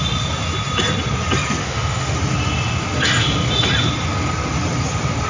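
Steady low rumble of engines and road noise in slow, congested city traffic, with a thin steady whine over it and a few short squeaks or clicks, the sharpest about three seconds in.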